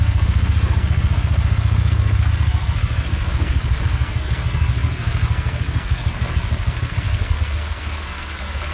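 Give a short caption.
Steady rush of water flowing over a small weir into the shallow river.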